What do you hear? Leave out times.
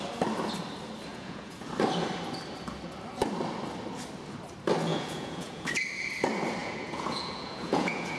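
Tennis rally on an indoor hard court.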